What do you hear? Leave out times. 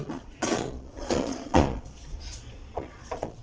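Irregular clicks and knocks of plastic and metal parts being handled inside an opened Epson LQ-310 dot matrix printer, with voices talking in the background.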